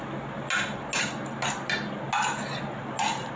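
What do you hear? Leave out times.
Metal fork scraping and clinking against a ceramic plate while scooping up the last noodles.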